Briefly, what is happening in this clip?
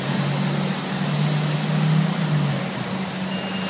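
City buses idling close by, a steady low engine hum over outdoor traffic noise.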